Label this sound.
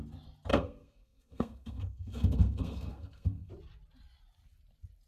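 scraping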